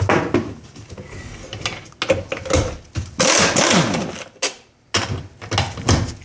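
Cordless impact driver with a long screwdriver bit backing out the screws that hold the halves of an outboard motor's housing together. It runs in a series of short bursts, its motor pitch rising and falling with each one.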